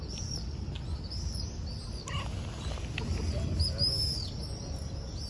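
Small birds chirping, short high calls repeated every second or so over a steady low outdoor rumble.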